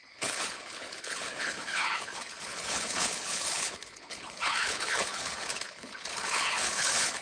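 Chickens clucking, short calls a second or two apart over a steady rustling, noisy background, after a sharp click at the very start.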